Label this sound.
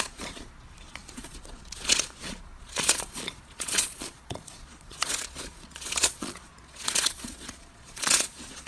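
slime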